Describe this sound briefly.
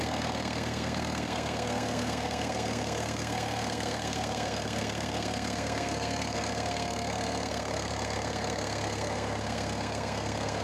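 1950 Farmall Cub's four-cylinder flathead engine idling steadily.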